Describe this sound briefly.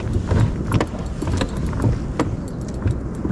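Low wind rumble on the microphone.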